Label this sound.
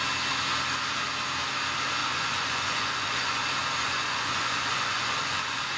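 spray gun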